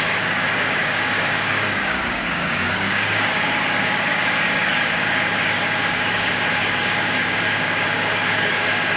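Concrete mixer truck's diesel engine idling steadily at close range, with a thin steady whine over it.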